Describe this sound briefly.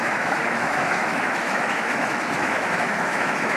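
An audience applauding steadily and without a break for the whole stretch.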